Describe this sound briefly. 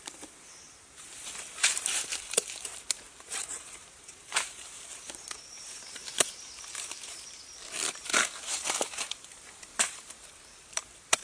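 A machete cutting and breaking apart a head of cabbage.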